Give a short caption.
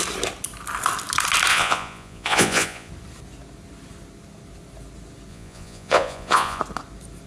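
Hands handling small plastic toys and decorations, making scattered clicks and taps with crinkling.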